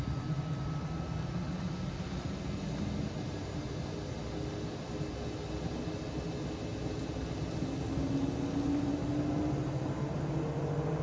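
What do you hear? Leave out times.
The twin pusher Pratt & Whitney PT6A turboprop engines of a Piaggio P180 Avanti, heard from inside the cockpit, spooling up as power is advanced for takeoff.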